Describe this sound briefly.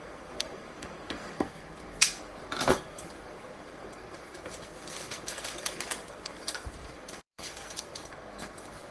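Butter paper being handled and pressed into a round metal cake tin to line it: scattered crinkles, clicks and light knocks.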